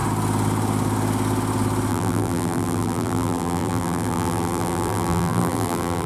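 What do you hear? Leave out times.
Kubota compact tractors' diesel engines running under load as one tractor tows the other out of deep mud.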